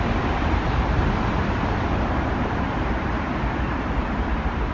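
Steady rumble and hiss of distant road traffic, with no separate events standing out.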